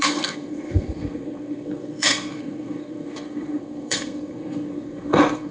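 Metal spoon clinking against a plate while scooping chicken stuffing onto dough: five sharp clinks a second or two apart, the loudest about five seconds in, with a dull thump about half a second in.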